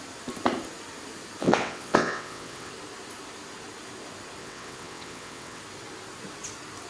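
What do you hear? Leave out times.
Irregular clattering knocks.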